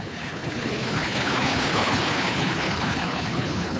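Small waves washing onto a sandy beach: a steady rush of surf that swells about a second in.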